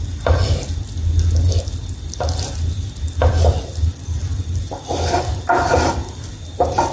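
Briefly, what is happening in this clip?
Egg frying with a faint steady sizzle in a stone-coated nonstick pan while a wooden spatula scrapes and pushes around the edges of the white, about six separate strokes.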